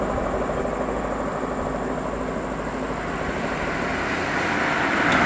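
A motor vehicle running on the road, its engine and tyre noise growing steadily louder over the last couple of seconds, over a constant high-pitched insect drone. A brief click sounds about five seconds in.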